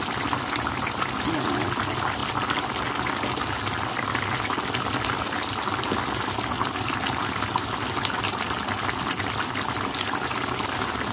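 Fish broth boiling in a wide stainless steel pan: a steady bubbling.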